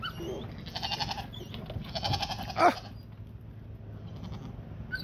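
Young goat bleating twice, high quavering calls about a second in and about two seconds in, the second trailing off in a falling pitch.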